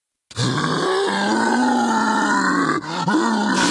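Golden Great Ape's roar, a deep processed monster roar from an anime. It starts abruptly about half a second in, holds for over two seconds and falls in pitch as it ends, then a shorter second roar follows near the end.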